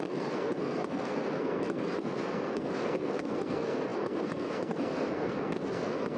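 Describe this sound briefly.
Professional fireworks display.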